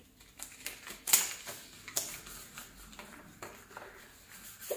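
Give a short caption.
Ansell Gammex powdered latex surgical glove being pulled on and worked over the hand: soft rubbing and rustling of the latex, with a few sharp clicks.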